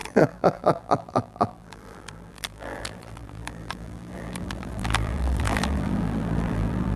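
Quick footsteps and camera handling noise, a run of short crunching clicks over the first couple of seconds, then scattered knocks over a low steady rumble that swells from about halfway through.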